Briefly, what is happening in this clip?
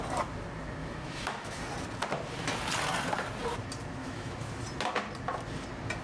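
Metal bread tins and baking trays clattering and knocking, irregular sharp hits about a dozen times, as loaves in their tins are pulled from a deck oven onto a steel bench and tipped out. A steady background noise runs underneath.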